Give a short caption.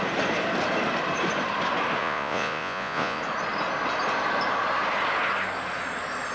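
A loaded coal train passing, its wagon wheels clattering steadily over the rail joints.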